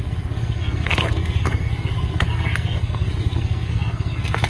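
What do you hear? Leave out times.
Large pot of water at a rolling boil over a wood fire: a steady low rumble, with scattered small clicks and faint chirps.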